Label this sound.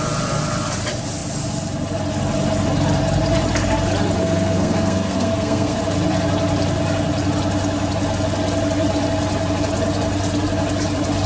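pressure washer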